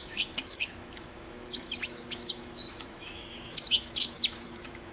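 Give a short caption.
Caged blue-headed robin singing.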